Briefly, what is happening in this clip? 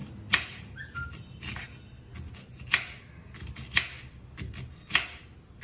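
Kitchen knife slicing a star fruit on a bamboo cutting board, knocking on the board with each cut: five sharp knocks stand out, with lighter taps between.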